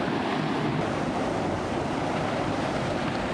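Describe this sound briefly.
Water pouring through a gap in a concrete canal wall and splashing into a ditch below: a steady loud rush.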